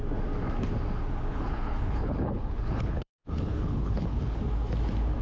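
Wind buffeting the microphone in a steady low rumble, with a few short knocks from a basketball being shot and dribbled on an outdoor court. The sound cuts out completely for a moment about three seconds in.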